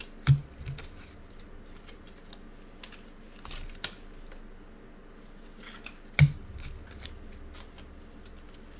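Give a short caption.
Trading cards being slipped into plastic sleeves on a desk: soft plastic rustling.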